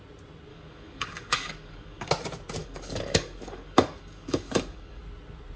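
Light clicks and taps of hands handling things on a kitchen counter around a salad bowl: a quick run of about a dozen sharp ticks from about half a second in to about four and a half seconds in, the loudest about three and a half seconds in.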